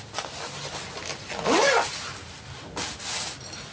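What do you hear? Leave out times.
Cloth rustling and rubbing as the sewn fabric pieces of a tote bag are opened out and smoothed by hand.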